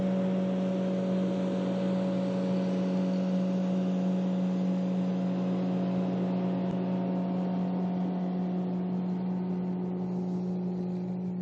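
Motorboat engine running at speed: a steady, even drone that eases off slightly near the end.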